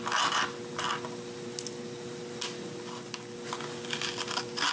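Small kitchen knife cutting Mentos mints in half on a plastic cutting board: a few short crunches and taps of the blade against the board, over a faint steady hum.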